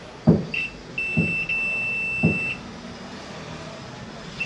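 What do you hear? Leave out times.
Multimeter continuity beeper sounding as the test probes touch circuit points.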